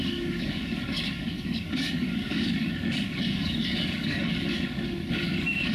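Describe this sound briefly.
Freight train of container wagons rolling slowly past, with a steady rumble and scattered clicks from the wheels on the track.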